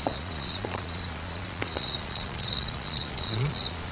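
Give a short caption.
Crickets chirping in rapid pulsed groups over a steady low hum, with a few faint clicks.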